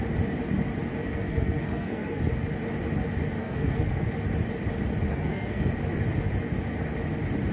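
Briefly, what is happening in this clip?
A steady mechanical hum with a faint high whine, with soft irregular licking from a cat lapping at a squeeze-tube treat.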